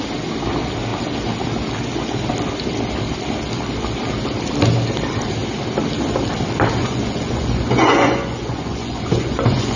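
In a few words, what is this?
frying garlic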